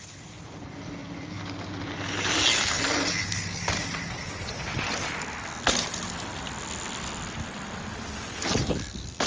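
Mountain bike rolling over a dry dirt trail: tyre and gravel noise, a sharp knock about six seconds in, and two louder rushes near the end.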